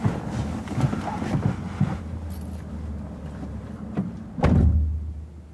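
A person climbing out of a car's front seat, with clothes rustling and shifting, then the car door shut with one loud thump about four and a half seconds in, heard from inside the cabin.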